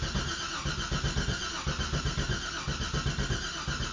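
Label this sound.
engine starter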